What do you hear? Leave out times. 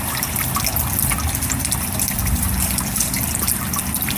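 Stream water flowing and splashing over a small rocky cascade into a pool, a steady, even rush.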